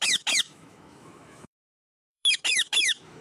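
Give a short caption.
Rose-ringed parakeet (Indian ringneck) screeching: sharp, high calls that drop steeply in pitch, in quick runs of three or four.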